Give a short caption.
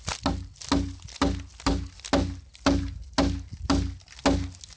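Hatchet chopping into a very hard log.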